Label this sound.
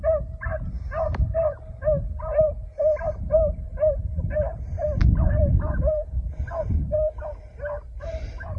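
dogs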